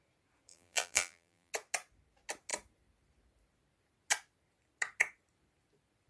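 Sharp clicks, mostly in quick pairs, about nine in all, with silence between them.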